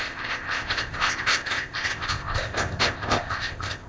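Rapid, uneven run of small ratchet-like clicks as a part on an anodised aluminium hookah stem is twisted by hand.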